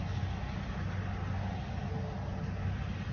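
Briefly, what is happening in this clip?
Kubota DC70 rice combine harvester running steadily while cutting rice, its diesel engine and threshing machinery giving an even, low engine note.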